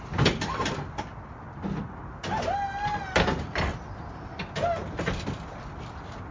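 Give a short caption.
The 1963 Chevrolet Impala lowrider's two-pump hydraulic setup being worked by the switches: repeated bursts of pump running with the suspension creaking and squeaking as the car moves. The batteries are low and uncharged, so the hydraulics have little power.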